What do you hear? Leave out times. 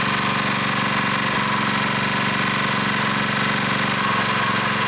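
Airlessco Sure Stripe 3650 line striper's small gasoline engine running steadily at an even speed, driving the airless pump while water is flushed through the system until it runs clean.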